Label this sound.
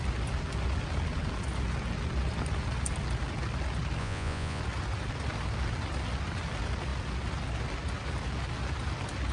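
ambient noise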